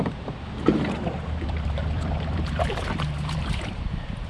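Spinning reel being wound in against a hooked largemouth bass, with the fish splashing at the water's surface beside the kayak.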